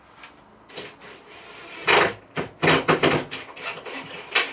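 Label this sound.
power tool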